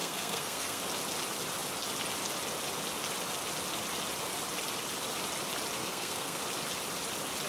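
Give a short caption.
Steady rain falling on tree foliage, an even hiss of many drops.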